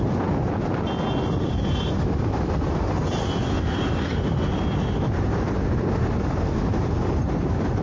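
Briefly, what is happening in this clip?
Steady wind and road noise from riding a moving scooter through traffic, the wind pressing on the microphone.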